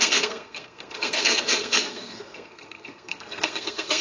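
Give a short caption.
Drill press cutting holes in a stainless steel square-tube runner with a 7/8-inch hole saw, in several stretches with louder, rougher spells. During the steadier cutting a high-pitched squeal rings out of the steel.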